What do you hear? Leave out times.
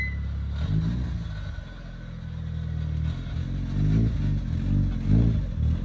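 Mitsubishi Lancer Evolution VI's turbocharged four-cylinder engine running.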